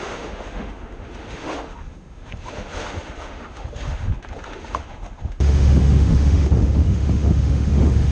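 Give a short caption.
Water rushing and splashing along a sailboat's hull under way, with wind on the microphone.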